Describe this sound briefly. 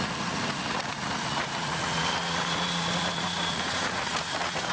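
1988 BMW K75's three-cylinder engine running under way.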